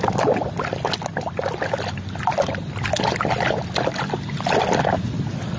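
Plastic toy bulldozer swished by hand through a tub of muddy water: irregular splashing and sloshing, busiest about five seconds in.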